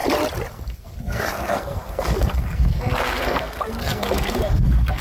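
Lake water lapping and sloshing close to the microphone at the water surface, in irregular bursts of splashy hiss, over a steady low rumble of wind buffeting the microphone.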